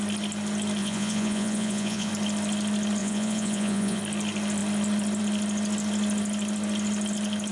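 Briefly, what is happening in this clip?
End mill in a Myford milling attachment cutting a keyway slot in a steel shaft on a Myford ML7 lathe: the milling spindle's motor runs with a steady hum under the hiss of the cut.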